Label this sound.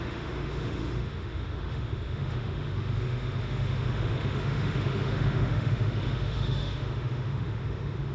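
traffic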